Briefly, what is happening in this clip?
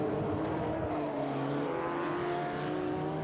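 Engines of several racing stock cars running hard, their pitches rising and falling over one another as the cars accelerate, lift and pass one after another.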